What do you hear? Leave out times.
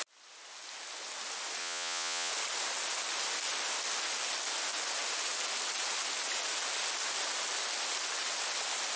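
Steady heavy rain falling, an even hiss.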